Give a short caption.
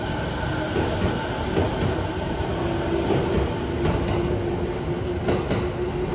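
JR East B.B.BASE electric train, a converted 209 series set, running past along the platform. Its wheels clatter over the rail joints under a steady rumble, with a steady motor whine.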